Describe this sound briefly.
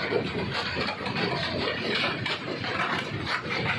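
Stone crusher running: a steady machine noise with rocks cracking and clattering through it.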